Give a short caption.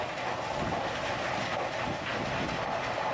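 An aggregate screen tower and its belt conveyor running under load: a steady, loud rattling din of crushed stone moving along the belt and through the screening plant.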